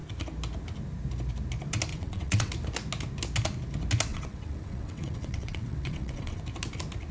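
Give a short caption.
Typing on a computer keyboard: irregular keystroke clicks over a low background hum.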